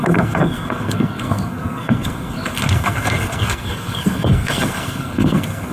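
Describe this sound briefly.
Irregular knocks, clicks and rustles of lines being freed from cam cleats and of someone moving about a small sailboat's fiberglass deck and cockpit.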